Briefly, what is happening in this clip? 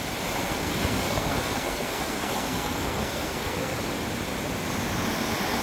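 Waves breaking on the shore, a steady rushing surf that swells and eases, with strong wind buffeting the microphone.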